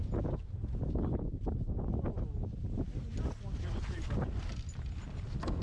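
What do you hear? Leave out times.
Wind buffeting the microphone in a steady low rumble, with choppy lake water slapping against a boat hull in short, irregular knocks.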